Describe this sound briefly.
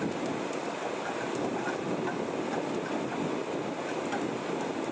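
Minced garlic sizzling in oil in a stainless frying pan, stirred with a wooden spatula.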